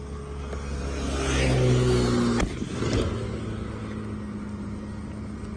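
A road vehicle's engine revving up as it accelerates, rising in pitch and growing louder, then one sharp firecracker bang about two and a half seconds in and a smaller crack after it.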